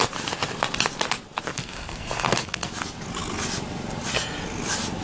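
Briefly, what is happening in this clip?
FURminator deshedding brush rasping through a cat's fur in regular strokes.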